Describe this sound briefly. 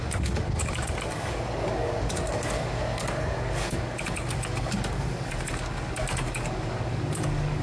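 Fast, continuous typing on a Royal Kludge RK100 mechanical keyboard with Outemu switches: a dense, uneven stream of key clicks, over a steady low hum.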